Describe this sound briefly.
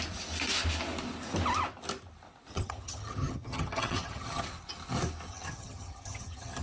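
Black-throated monitor lizard's claws clicking and scraping on the enclosure's wooden ledge and walls as it climbs.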